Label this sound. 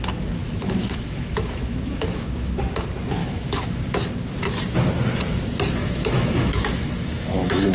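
stirring in pan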